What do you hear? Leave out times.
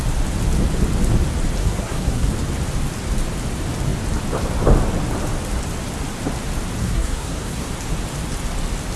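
Steady rain with thunder rumbling several times, two of the rumbles starting suddenly.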